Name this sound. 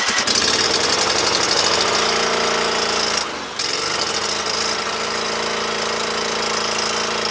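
lawn mower engine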